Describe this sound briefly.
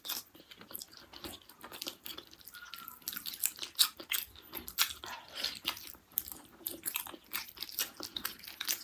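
Close-miked chewing and biting as a person eats gulai tunjang, a beef tendon curry, with rice, petai and sambal. The eating makes a dense run of short, irregular mouth clicks and crunches.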